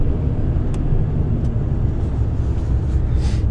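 Heavy truck's engine and road noise heard inside the cab while driving: a steady low drone, with a few faint clicks and a short hiss about three seconds in.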